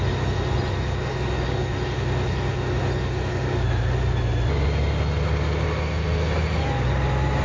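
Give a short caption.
A road vehicle's engine running steadily while under way.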